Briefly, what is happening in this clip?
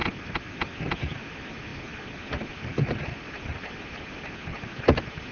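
Irregular clicks and knocks of a computer keyboard and mouse being worked, coming in clusters, over a low steady rumble of room noise.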